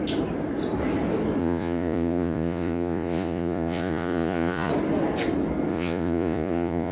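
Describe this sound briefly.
Close-up eating sounds: chewing and wet mouth noises with small scattered clicks of fingers on plates, over a steady room hum.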